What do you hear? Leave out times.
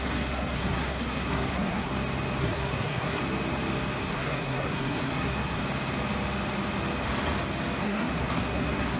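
Doppstadt AK 560 wood shredder running, its engine and rotor giving a steady hum.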